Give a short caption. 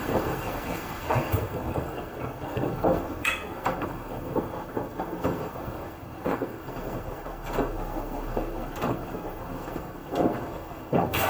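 LG Direct Drive front-loading washing machine tumbling a wet wash load.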